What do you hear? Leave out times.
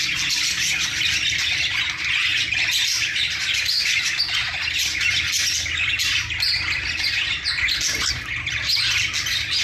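Caged cockatiels chirping and squawking in a dense, continuous chatter.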